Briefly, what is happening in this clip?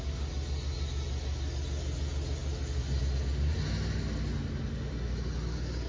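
Ambulance engine running as the ambulance pulls out of its garage bay and drives past, a loud low rumble.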